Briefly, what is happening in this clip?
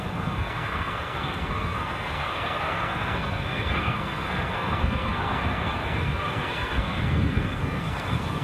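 HondaJet's two GE Honda HF120 turbofans whining steadily at taxi power as the jet approaches. The sound grows louder.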